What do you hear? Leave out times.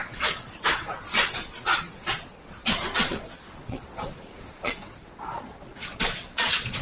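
A dog panting.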